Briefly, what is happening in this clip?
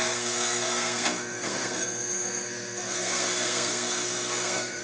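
Cue lathe running while a cutter works the maple cue handle, cutting a tenon. A steady motor hum runs under a higher whine that dips and recovers several times as the cut loads it, with a cutting hiss that comes and goes.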